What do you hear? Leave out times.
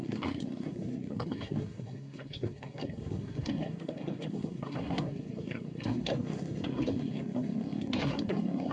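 Boat engine running steadily, with water trickling and dripping and scattered small clicks as a wet fishing longline is pulled in by hand over the boat's side.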